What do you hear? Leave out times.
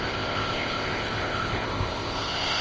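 Bombardier Incentro trams running on street track.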